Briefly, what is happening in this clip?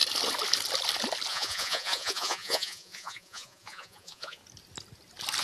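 Shallow water splashing and trickling as a fishing net full of small, thrashing fish is worked by hand, with many quick little splashes.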